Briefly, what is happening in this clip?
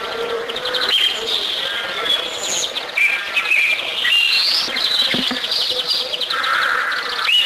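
Several birds chirping and calling, a steady run of short chirps, trills and whistled notes, with some lower calls now and then.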